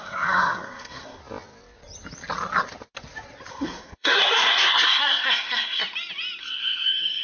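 A dog making noises as it scuffles with a fake tiger. About four seconds in, loud laughter from two women begins, ending in a long high-pitched squeal.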